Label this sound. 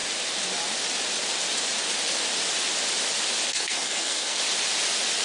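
clicker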